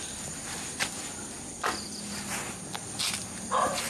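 Footsteps on concrete steps: a handful of sharp, irregular taps roughly a second apart, over a faint steady hum.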